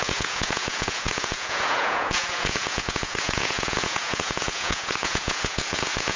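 A string of firecrackers going off: a fast, uneven volley of sharp bangs, many each second, with crackling between them.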